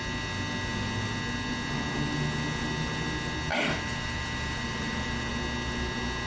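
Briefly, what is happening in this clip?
Steady electrical hum with several fixed tones.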